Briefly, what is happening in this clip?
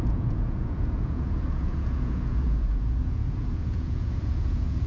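Mazda ND Roadster (MX-5) being driven with the top down.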